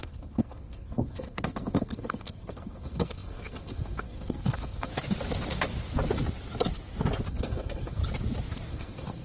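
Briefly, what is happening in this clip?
Irregular clicks and knocks of plastic parts being handled as an air filter element, its housing and the ribbed intake hose are fitted back in an engine bay.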